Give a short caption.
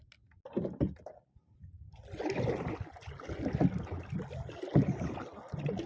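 Water sloshing and splashing against a small boat's hull as it moves.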